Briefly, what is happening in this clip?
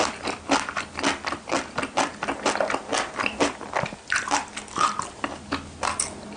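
Close-miked chewing of a mouthful of napa cabbage kimchi with boiled pork.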